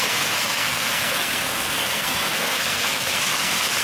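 A small creek spilling over a rock ledge into a pool: a steady rush of running water.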